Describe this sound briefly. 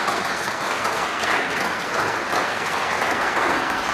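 Audience applauding.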